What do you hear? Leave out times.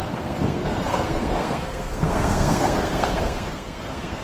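Skis sliding and scraping over soft, chopped-up snow during a descent, with wind noise on the microphone.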